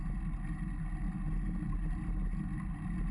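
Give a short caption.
Steady wind rumble on a bike-mounted camera's microphone while riding a road bicycle, mixed with tyre noise on tarmac.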